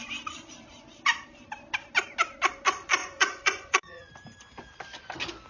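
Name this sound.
laughter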